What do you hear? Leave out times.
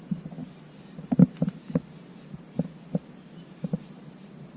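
Steady high-pitched drone of insects in two unbroken tones, with scattered rustles and knocks of someone moving through tall grass and brush.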